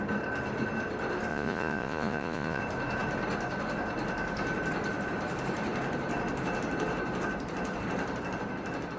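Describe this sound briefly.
Fribourg water-ballast funicular running on its track: a steady rattle of steel wheels, rack gear and cable rollers with a high steady whine, fading gradually as the car draws away down the slope.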